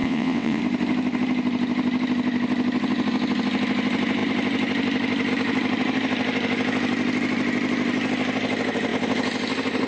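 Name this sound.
motorcycle engine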